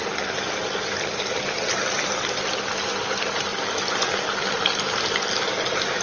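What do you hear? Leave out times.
Dough snacks deep-frying in hot oil in an aluminium kadai over a medium flame: a steady sizzle with fine crackles, and a steady high-pitched whine over it.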